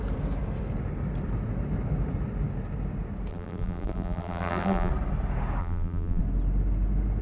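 Car cabin noise while driving: the engine and tyres make a steady low rumble, with a louder rush of road noise about four and a half seconds in.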